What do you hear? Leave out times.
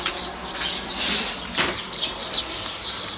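Small songbirds chirping in quick, repeated high calls, with a couple of soft knocks.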